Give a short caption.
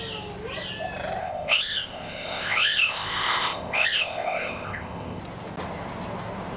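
Aviary birds calling.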